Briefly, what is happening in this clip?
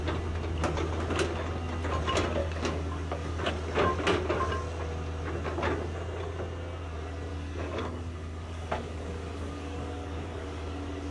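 Caterpillar 320C hydraulic excavator clearing brush.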